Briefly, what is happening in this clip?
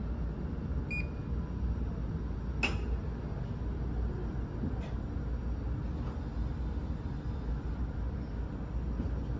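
Steady low drone of the ferry's engines, with short single beeps from a vending machine's keypad as buttons are pressed.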